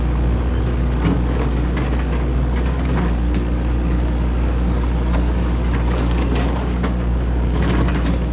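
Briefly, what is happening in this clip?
Yanmar ViO80 excavator's diesel engine running steadily under load while the bucket digs.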